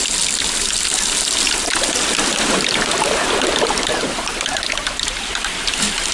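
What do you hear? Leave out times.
Melting glacier ice heard through contact microphones buried in it.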